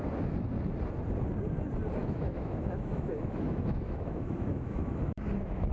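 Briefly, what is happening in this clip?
Wind rushing and buffeting over an action camera's microphone on a motorcycle moving at speed.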